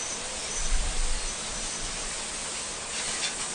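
Steady hiss of a garden hose spray wand rinsing a boat trailer with fresh water, with a low rumble of wind on the microphone about a second in.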